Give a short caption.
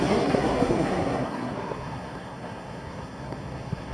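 Surf breaking on a stony beach and rocks.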